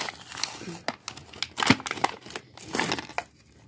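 Toy packaging crinkling and being torn open by hand, in irregular rustles and crackles, the loudest about two seconds in.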